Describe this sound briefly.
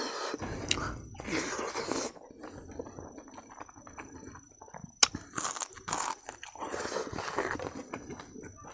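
A person eating a spoonful of rice and dal curry close to the microphone: wet chewing and mouth sounds, with a few sharp clicks.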